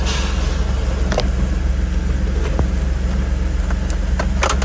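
2010 Jeep Wrangler's 3.8-litre V6 idling steadily, heard from the cab, with a few sharp clicks near the end.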